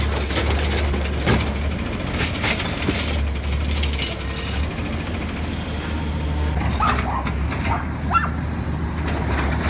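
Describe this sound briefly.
Automated side-loader garbage truck running steadily as it pulls up to the curb.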